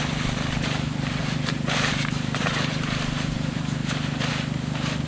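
Tent mesh and nylon fabric rustling in irregular bursts as it is lifted and folded back, over a steady low hum.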